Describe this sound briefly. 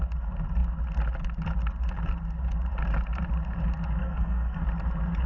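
Mountain bike rolling fast down a dirt singletrack: steady wind rumble on the microphone over tyre noise, with frequent clicks and rattles as the bike jolts over bumps and rocks.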